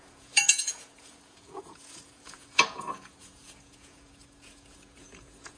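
Steel tools clinking and rattling as a brake caliper piston wind-back tool is released and lifted off the caliper after the piston has been wound fully back. There is a ringing metal jangle about half a second in and a sharp clink near the middle, with quieter knocks between and after.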